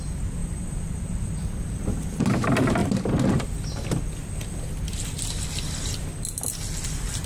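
A fishing rod being handled in a wooden boat: a cluster of knocks and clatter about two and a half to three and a half seconds in, then a rasping whir from the reel, over a steady low rumble.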